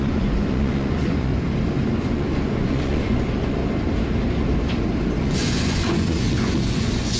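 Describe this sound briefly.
Scania city bus heard from inside the cabin while under way: the engine runs steadily under the road and body noise, its pitch rising and falling.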